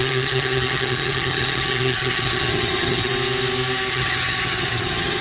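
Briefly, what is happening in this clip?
Small wooden H-frame quadcopter's electric motors and propellers whining steadily in flight, heard from the camera on board, the pitch drifting slightly with throttle.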